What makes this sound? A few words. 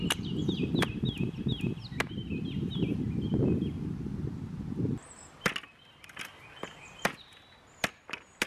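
hatchet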